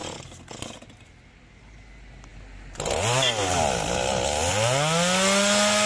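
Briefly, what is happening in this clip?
Stihl two-stroke chainsaw being pull-started: about five quick pulls.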